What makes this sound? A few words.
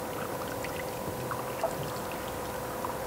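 pouring water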